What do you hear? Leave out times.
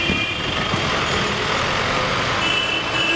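Busy city traffic with engines running close by and horns honking again and again.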